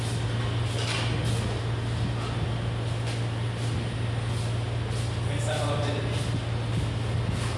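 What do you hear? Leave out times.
Room ambience: a steady low hum under indistinct background voices.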